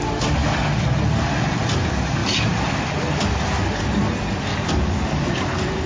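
Jeep Grand Cherokee WJ's engine running at low revs as it crawls over boulders, with scattered clicks and knocks from the tyres on rock and one brief louder rasp about two seconds in.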